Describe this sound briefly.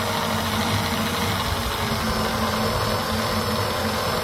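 Cordless drill running steadily, spinning the input shaft of a TGB scooter's final-drive reduction gears, a mechanical whirr of drill motor and meshing gears.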